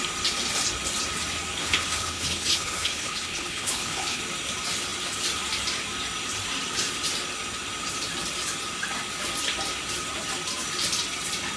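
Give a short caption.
Kitchen tap running into a sink while something is washed by hand, with frequent small clinks and knocks of handling.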